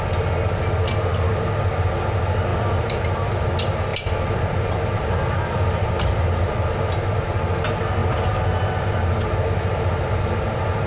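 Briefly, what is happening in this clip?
Metal tongs clicking against mussel shells, the frying pan and a plate as cooked green mussels are picked out of the pan, at irregular moments over a steady hum and hiss.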